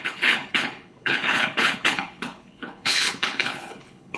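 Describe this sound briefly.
Broth being slurped through a drinking straw from inside a giant soup dumpling (xiaolongbao): a long run of short, uneven sucking slurps.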